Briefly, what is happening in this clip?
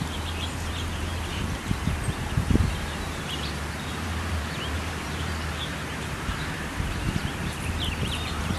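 Outdoor spring ambience: wind washing through the trees over a low, steady hum.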